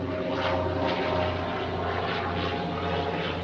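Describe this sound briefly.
A propeller aircraft drones steadily, its engine note wavering slowly in pitch.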